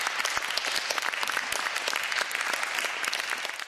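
Audience applauding, a dense run of many hands clapping that fades out near the end.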